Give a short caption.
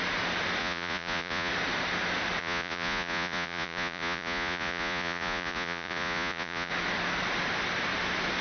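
Steady rush of airflow over a model glider's onboard camera in flight, with a faint low steady hum beneath it.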